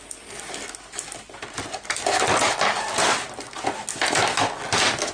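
Cardboard packaging rustling and scraping as a cardboard insert is worked out of a toy box: a run of scratchy rasps that grows louder about two seconds in.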